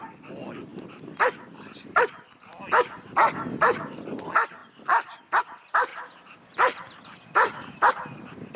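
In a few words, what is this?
dog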